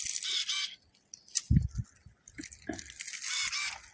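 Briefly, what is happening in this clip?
Cordless electric pruning shears (Palmera) cutting through fruit-tree branches: several short crunching snips, with a couple of dull thumps from the branches and the tool.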